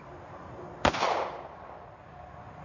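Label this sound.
pistol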